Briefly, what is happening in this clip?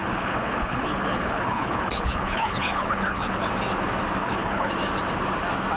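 Steady hum of idling vehicle engines under indistinct voices of rescuers talking, with a few faint clicks and knocks of equipment later on.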